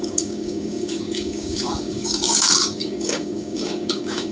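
Close-up eating sounds: chewing and small wet mouth clicks from a person eating chicken curry and samosa by hand, with one louder crunch about two and a half seconds in that lasts about half a second. A steady low hum runs underneath.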